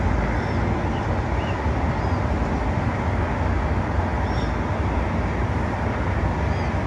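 Steady outdoor background rumble and hiss, heavy in the low end, with a handful of short high bird chirps scattered through it.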